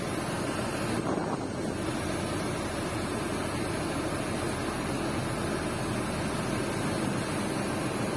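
Shacman tractor head's diesel engine idling steadily, a constant low rumble.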